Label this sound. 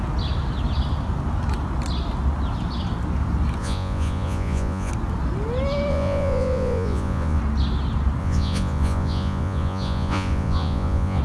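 cat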